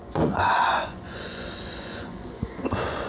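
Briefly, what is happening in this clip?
Mouth and breath sounds of a man eating with his hand: soft chewing, sniffs and wheezy breaths.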